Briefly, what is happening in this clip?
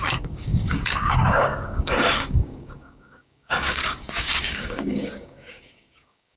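A rock climber at work: scrapes and clinks of shoes and metal gear against rock, with sharp gasping breaths.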